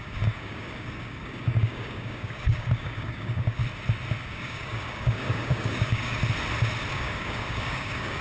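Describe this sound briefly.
Skis sliding and scraping over packed snow, with wind rushing and buffeting the GoPro's microphone on a downhill run.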